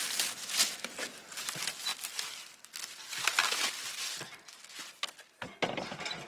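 Plastic wrapping crinkling and rustling in irregular bursts as a griddle is slid out of its cardboard box and unwrapped, with a few sharp knocks near the end.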